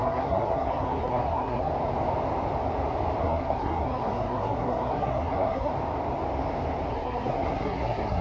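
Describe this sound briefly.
Interior running noise of a CT251 MRT train moving between stations: a steady, even rumble of wheels on the track heard inside the passenger car.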